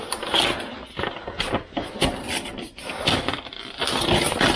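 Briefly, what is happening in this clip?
Cardboard boxes and packets being handled and shifted on a cupboard shelf: irregular rustles, scrapes and light knocks.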